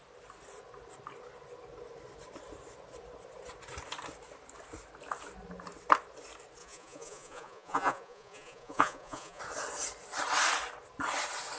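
Soft, damp sand-cement lumps crumbled between the fingers: a faint gritty rustle, with a few sharp cracks in the middle as pieces snap. Near the end comes a louder hissing crumble and slosh as the crumbs are worked in water.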